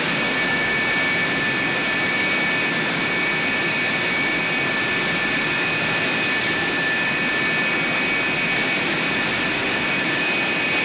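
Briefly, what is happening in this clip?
Lockheed F-104 Starfighter's J79 turbojet running steadily on the ground: a loud, constant jet rush with several steady high-pitched turbine whine tones over it.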